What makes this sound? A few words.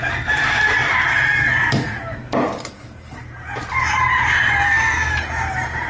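chicken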